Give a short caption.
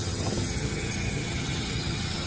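Handheld power drill run in a series of short bursts.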